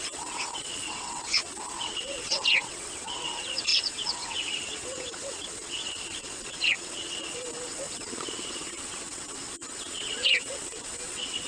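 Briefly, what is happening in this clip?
Natural waterside ambience.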